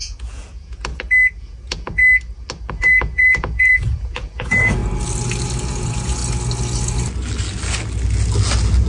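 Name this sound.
kitchen knife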